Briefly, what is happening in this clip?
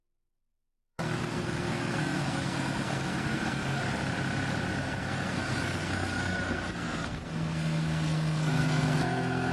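Boat motor running steadily with a rush of wind and water.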